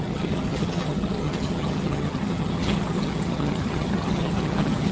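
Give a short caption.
Wok of coconut-milk gravy simmering on the stove, heard under a steady low hum and rushing noise, with a few faint ticks.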